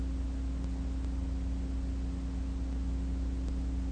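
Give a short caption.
Steady low electrical hum made of a few fixed tones, with faint hiss and no other sound; it does not change at all.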